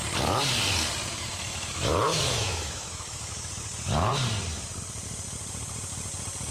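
1988 Kawasaki ZX-10's inline-four engine, with a non-stock silencer, idling and blipped three times, each rev rising and falling back to idle, then switched off near the end. The loud mechanical clatter under the exhaust note is normal for this engine, not a sign of a fault.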